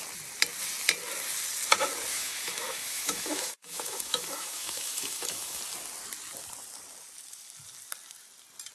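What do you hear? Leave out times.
Food sizzling in a metal skillet on a camp stove while a metal spoon stirs it, with frequent sharp clinks and scrapes of the spoon on the pan.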